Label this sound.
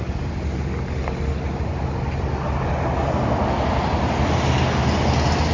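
vehicle engine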